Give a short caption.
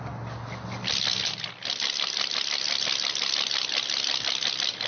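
Homemade bee buzzer (a rubber band stretched over a popsicle stick and cap erasers, with an index card, whirled round on a string) buzzing as it spins: the vibrating rubber band gives a rapid, pulsing, bee-like buzz.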